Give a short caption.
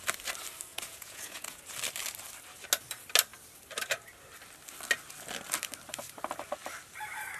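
Rustling and sharp knocks from a woven sack being handled on a hanging scale.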